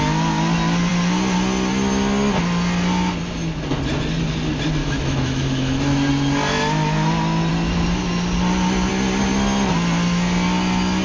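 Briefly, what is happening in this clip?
Race car engine revving hard from inside the stripped cabin, its pitch climbing under acceleration and dropping sharply at each gear change or lift off the throttle, several times over.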